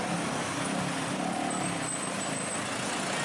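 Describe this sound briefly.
Busy road traffic: buses, cars and motorbikes running past close by in a steady roar.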